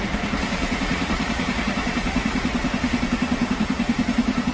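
Diesel engine of a narrow-gauge sugar-railway locomotive idling at the platform, a steady low throb whose pulsing grows stronger about halfway through.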